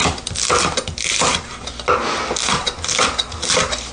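Kitchen knife slicing chili peppers on a wooden cutting board. Each cut ends in a crisp knock of the blade on the board, about every half second.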